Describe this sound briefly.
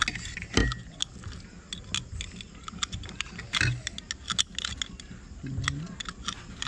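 Metal utensil clicking and scraping against the shell of a cooked sea snail as its meat is pried out, a rapid, irregular run of sharp clicks, mixed with cutlery clinking on plates.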